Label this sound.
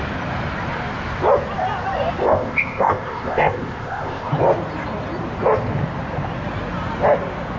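dog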